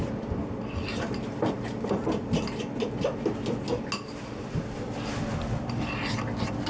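A metal fork stirring and mashing a thick, creamy mixture in a bowl, with irregular clinks and scrapes of the fork against the bowl.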